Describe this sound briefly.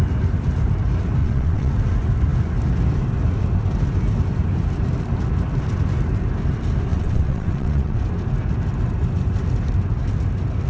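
Steady low rumble of a car driving along a road, tyre and engine noise heard from inside the car, unchanging throughout.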